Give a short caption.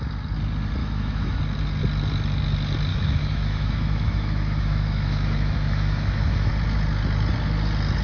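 Kubota M7040 tractor's four-cylinder diesel engine running steadily under load as it drives a rotary tiller through wet paddy soil. It grows steadily louder as the tractor comes close.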